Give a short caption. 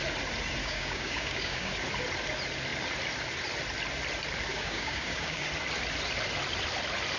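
Steady rush of water running through a beaver dam of branches, with a few short high chirps from birds.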